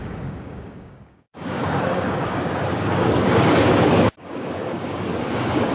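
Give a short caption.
Ocean surf breaking and washing in over a rocky shore, with wind buffeting the microphone.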